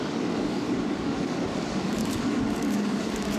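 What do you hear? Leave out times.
Keihan old 3000 series electric train running through an underground station platform without stopping.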